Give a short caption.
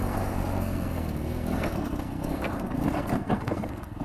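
Motorcycle engine of a Hero Impulse fitted with a Karizma engine, running under load on a rough off-road trail, its revs rising and falling with the throttle.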